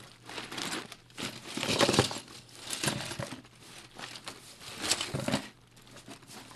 Sound effects > Objects / House appliances
Glass being manipulated in a box with thunks
I used this for a monster who broke through a glass window. The thunks are supposed to be similar to the monster hitting the window frame. Would work well for walking on glass as well. Made in studio, no background noise.
broken, crunch, shattered, stir, walking